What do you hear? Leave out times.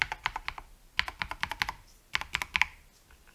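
Fast, continuous typing on a KBD67 Lite R3 custom 65% mechanical keyboard: a dense run of key clacks, broken by a few short pauses.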